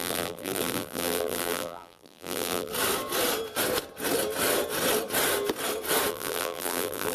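Two-man crosscut saw being pulled back and forth by hand through a wooden board, rasping on each stroke. The strokes come in a steady run, with a short break about two seconds in before sawing resumes.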